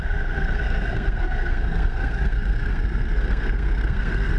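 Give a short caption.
Go-kart engine running hard at racing speed, its pitch rising and falling as the kart goes through the corners, over a heavy low rumble.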